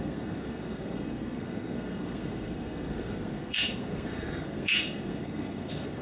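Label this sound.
finger snap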